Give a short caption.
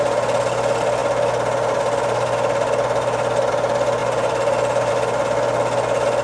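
Film projector running: a steady, even mechanical clatter with a constant hum that does not change.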